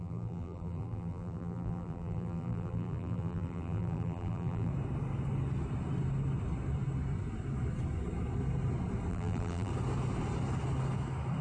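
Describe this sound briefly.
Boeing 747-400 cabin noise on approach.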